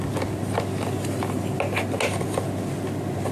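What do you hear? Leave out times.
Hands handling a plastic bazooka bubble-gun toy and its packaging.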